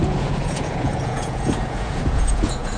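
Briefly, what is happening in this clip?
A sharp click as a door latch is turned.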